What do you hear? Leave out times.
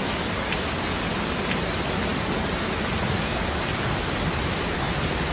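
Heavy rain falling in a steady downpour, a dense, even hiss with no breaks.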